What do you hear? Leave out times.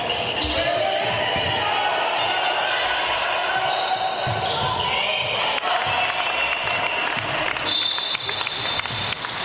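Basketball game in a hall: the ball bouncing on the wooden court and players' voices calling out.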